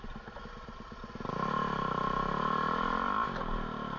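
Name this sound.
engine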